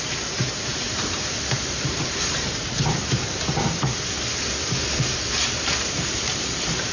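Scrambled eggs with bell peppers sizzling faintly in a nonstick skillet, while a wooden spatula scrapes and taps softly in the pan a few times.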